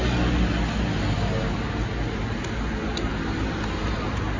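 Street traffic noise: a steady, even rumble of passing road traffic.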